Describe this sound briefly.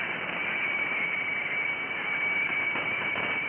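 HF radiofax (weather fax) signal from Bangkok station HSW64 on 7395 kHz, heard through a shortwave receiver in sideband mode: a steady high whistle that flickers slightly as the picture is sent, mostly the white-level tone, over band hiss and static.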